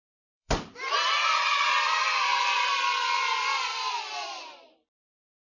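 A single sharp balloon pop about half a second in, then a crowd of children shouting and cheering for about four seconds, fading out.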